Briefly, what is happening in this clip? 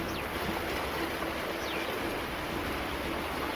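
Steady rush and splashing of water in a shallow channel churned by a dense crowd of fish.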